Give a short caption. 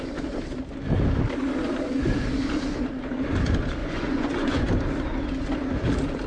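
Mountain bike descending a rough downhill trail: tyres rumbling over dirt and the bike rattling, with frequent knocks as it hits bumps.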